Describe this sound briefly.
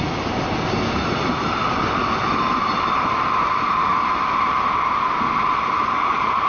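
Container freight wagons rolling steadily through a level crossing, wheels clattering over the rail joints.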